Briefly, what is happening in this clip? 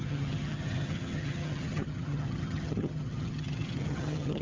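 Many cruiser-style motorcycles riding slowly past one after another, their engines running with a steady low sound.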